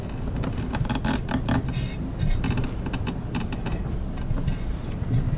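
A run of quick, sharp clicks and taps in several clusters over about three seconds as the wet, paint-covered tile is handled and set on the spinner, then quieter low handling noise as the spin begins.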